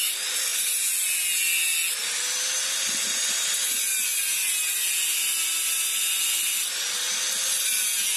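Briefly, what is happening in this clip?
Handheld angle grinder with a cutting disc cutting through a metal plate: a continuous high grinding screech over the motor's whine.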